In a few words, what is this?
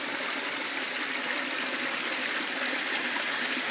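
stream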